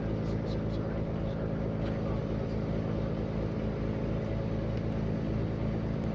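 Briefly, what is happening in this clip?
Beechcraft S35 Bonanza's six-cylinder piston engine running steadily at low power, heard from inside the cockpit, with the propeller turning slowly while the plane waits on the runway before the takeoff roll.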